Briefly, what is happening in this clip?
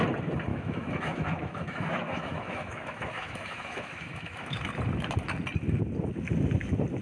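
Sany crawler excavator working rock: its diesel engine and hydraulics run steadily under load while the steel bucket scrapes and digs into broken stone.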